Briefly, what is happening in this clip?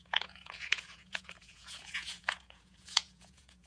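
A sheet of paper being folded by hand: irregular soft crinkles and sharp crackles as thick, layered folds are eased open, the creases reversed and a tab tucked in behind the other layers.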